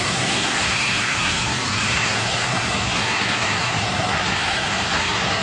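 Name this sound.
jet airliner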